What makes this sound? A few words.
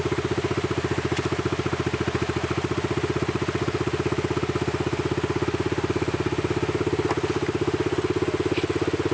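motorcycle engine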